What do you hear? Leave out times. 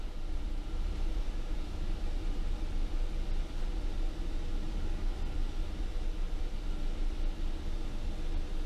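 Inside the upper deck of a double-decker bus on the move: a steady low rumble of the bus's drivetrain and ride noise.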